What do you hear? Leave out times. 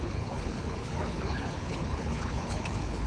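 City traffic noise from vehicles on the roads below, steady throughout.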